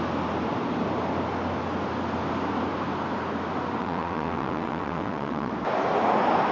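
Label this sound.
traffic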